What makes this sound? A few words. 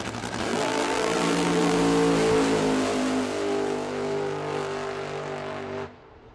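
dragster engine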